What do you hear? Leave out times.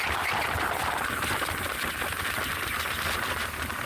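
Small motorboat under way: wind buffets the microphone in rapid crackles over the low running of the boat's motor and water rushing past the hull.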